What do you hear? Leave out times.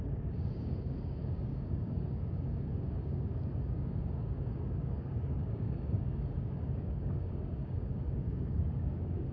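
Steady low rumble of city harbor background noise, with no distinct events.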